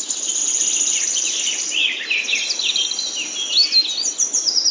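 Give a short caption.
Birds chirping and calling in many short, quick notes, with high trills at times.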